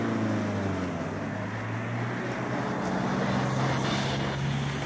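Diesel engine of a wheel loader running. Its revs drop slightly in the first second and then hold steady.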